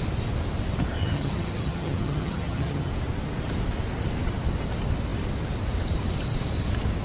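Crickets chirping at night: a faint, high chirp repeating about twice a second, joined every few seconds by a longer buzzing trill.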